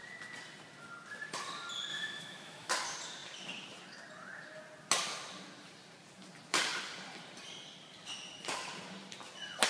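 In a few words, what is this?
badminton racket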